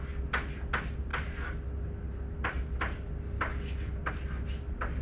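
A series of short, light taps or clicks, irregular at about two a second, over a faint steady electrical hum.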